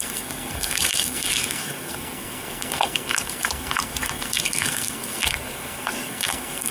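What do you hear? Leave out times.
Borax slime being pressed, folded and pulled off a glass tabletop close to a microphone, giving irregular sharp wet pops and clicks.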